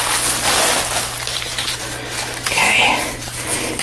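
Paper yarn ball bands and a plastic bag rustling and crinkling as they are handled, loudest in the first second or so.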